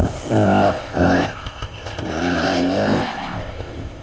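Two-stroke dirt bike engine revving in two bursts of throttle, the pitch rising and falling, the second burst about two seconds in.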